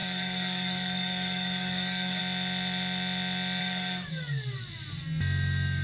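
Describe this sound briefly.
Supercharged 998cc BMC A-series four-cylinder engine with a 5-port head and AMR500 supercharger, running loud on an engine dyno.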